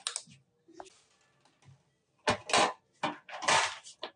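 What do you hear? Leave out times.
Clicks and two sharp knocks from the stabilizer's sheet-metal case being handled and fitted, the knocks the loudest sounds.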